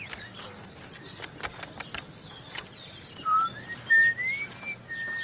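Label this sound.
whistling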